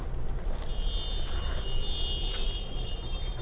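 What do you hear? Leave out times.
Industrial sewing machine running as a blouse cup is stitched in place: a steady motor hum with scattered clicks as the fabric is handled.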